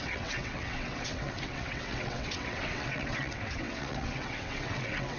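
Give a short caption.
Thick mud slurry pouring from a tipped miniature mixer drum into a small plastic container, over a steady low rumble.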